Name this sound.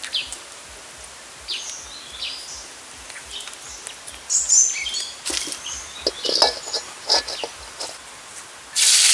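pouring liquid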